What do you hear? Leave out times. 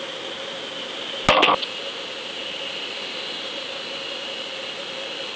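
Underwater camera housing in the water.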